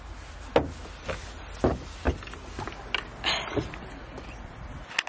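Wind buffeting the microphone as a low rumble that drops away about five seconds in, with several sharp knocks and bumps from the camera being handled and carried.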